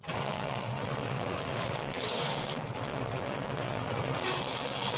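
Alkamac TL50 mini electric drain-cleaning machine switched on about a quarter second in, its motor spinning the cable drum and flexible cable with a steady mechanical rumble.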